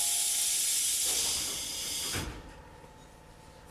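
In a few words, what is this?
train air system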